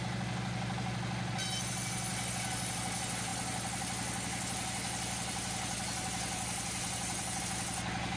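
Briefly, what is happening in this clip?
Vertical band resaw running with a steady machine hum, cutting old coconut wood.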